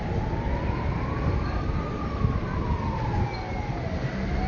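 Emergency vehicle siren wailing, its pitch slowly rising and falling over a few seconds, over street traffic noise.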